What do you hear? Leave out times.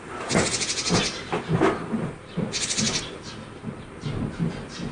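Eurasian tree sparrows giving short chirps scattered through.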